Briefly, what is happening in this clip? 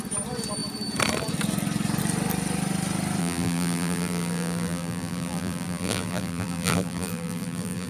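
A vehicle ridden along a road.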